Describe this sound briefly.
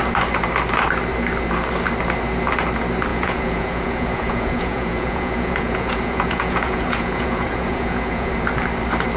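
A puppy working a plastic treat-puzzle board with her nose and paws: irregular light clicks and taps of the hard plastic pieces, with some wet, squishy noises from her mouth as she roots for the treats.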